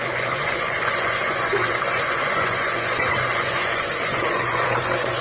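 Chicken pieces frying in hot oil with ginger-garlic paste, a steady sizzle, as a steel ladle stirs them, knocking against the pot a few times.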